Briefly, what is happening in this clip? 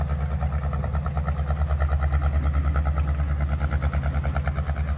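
Heavy construction-machine diesel engine running close by, with a deep steady hum and fast even pulsing.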